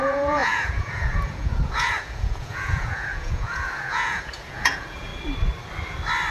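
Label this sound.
crow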